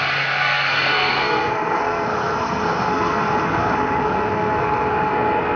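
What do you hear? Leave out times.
Jet aircraft engine whine from the MQ-25 Stingray's turbofan: steady high tones over a rushing noise.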